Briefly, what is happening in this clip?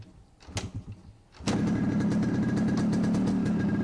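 Yamaha RX100's two-stroke single-cylinder engine being kick-started cold on choke after standing a week. The first two kicks give only short bursts that die away.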